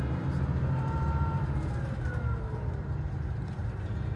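Engine and road rumble heard from inside a moving bus: a steady low drone with faint whining tones that slide up and down in pitch.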